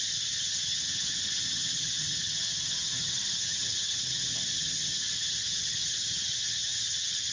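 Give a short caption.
A steady insect chorus: a continuous high drone held at several fixed pitches, unchanging throughout.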